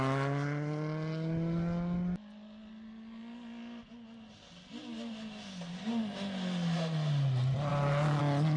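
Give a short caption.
Rally cars passing at speed, engines revving hard: the pitch climbs, breaks at each gear change and climbs again, and dips when the driver lifts off and brakes for a bend before accelerating away. Three separate passes follow one another with abrupt changes, one of them by a Renault Clio.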